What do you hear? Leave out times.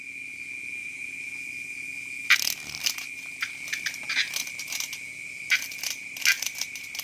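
A steady high-pitched drone of night insects, with bursts of dry clicking and crackling as kittens bat at and scuffle with a cicada on wooden floorboards.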